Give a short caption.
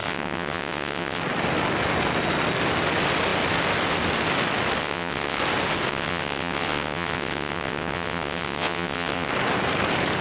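Steady rushing road noise of a buffalo cart on the move: wheels rolling on asphalt and wind on the microphone, an even hiss throughout.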